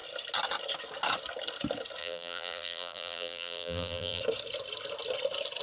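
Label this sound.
water tap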